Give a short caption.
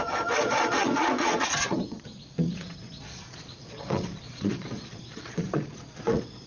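A hand saw cutting through green bamboo in loud runs of quick strokes.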